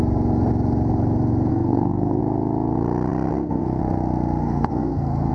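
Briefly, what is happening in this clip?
Motorcycle engine running steadily on the road, heard from a rider's helmet camera.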